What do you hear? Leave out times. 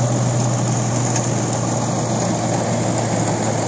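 Sonalika DI 750 III RX tractor's diesel engine running steadily while it drives a straw reaper at work, the reaper's cutting and threshing mechanism adding a dense mechanical noise over the engine.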